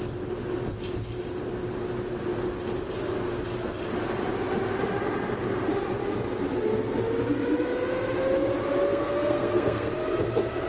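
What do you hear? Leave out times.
Konstal 13N tram running, heard from inside the car. A whine from the motors and gearing rises steadily in pitch as the tram picks up speed.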